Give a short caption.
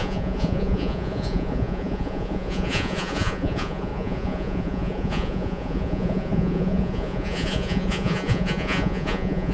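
An engine or motor hums steadily while old barbed wire clinks and scrapes against the steel spokes of a homemade wire-winding reel.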